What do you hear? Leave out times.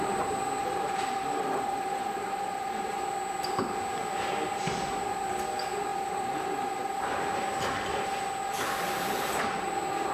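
FARBAL FM5D automatic film wrapping machine running.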